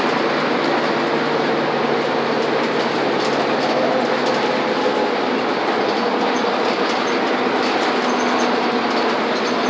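Inside a moving city transit bus: steady engine hum and road noise while the bus drives along.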